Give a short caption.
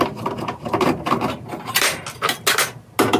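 Quarter-inch hex screws being backed out of a window air conditioner's sheet-metal panel with a hand nut driver.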